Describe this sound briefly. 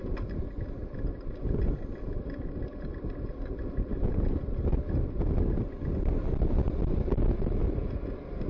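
Wind buffeting the microphone of a handlebar-mounted camera on a moving bicycle.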